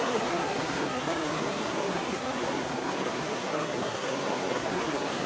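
Whitewater rushing steadily: the churning of a river rapid's hole.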